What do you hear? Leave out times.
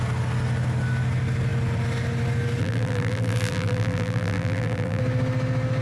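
Metrolink diesel locomotive working under power as the commuter train pulls through, a steady low engine drone with a high whine and a mid tone rising slowly in pitch as it accelerates.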